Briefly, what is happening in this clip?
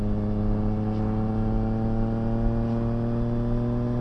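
2024 Triumph Street Triple RS's 765 cc inline-three running through a Zard titanium exhaust, held at a steady engine speed under light throttle with a few small changes in pitch.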